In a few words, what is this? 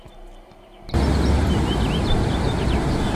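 seaside ambience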